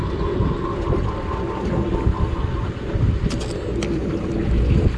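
Wind buffeting the microphone on a sportfishing boat at sea, over a steady low rumble, with a few sharp clicks about three and a half seconds in.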